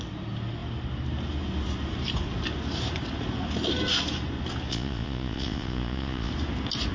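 Scattered light metallic clicks and clinks as a Toyota 2ZR engine's timing chain is handled onto its sprockets and a ring spanner is set on the camshaft sprocket bolt, over a steady low hum.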